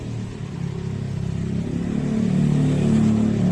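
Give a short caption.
Road traffic on a city street: a motor vehicle's engine passing close by.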